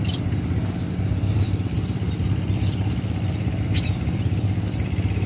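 A steady low outdoor rumble, with a few short, faint high chirps from munias (emprit) at the trap about half a second, two and a half and three and a half seconds in. A thin, steady insect-like buzz runs underneath.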